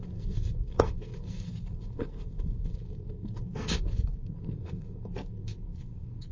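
Hand kneading and squeezing mashed boiled potato in a steel bowl: faint, irregular soft squishing with scattered light clicks, the sharpest about a second in and again about four seconds in.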